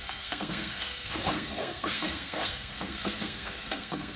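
Onions and curry spices sizzling in oil in a clay pot, hissing as a splash of water cooks down into a paste. A spatula stirs and scrapes against the pot again and again.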